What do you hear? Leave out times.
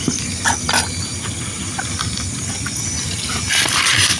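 Handling noises from a large Asian swamp eel being held on a concrete floor: a few faint clicks.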